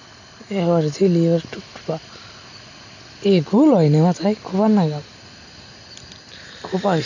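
A person's voice speaking in three short spells, over a low steady hiss.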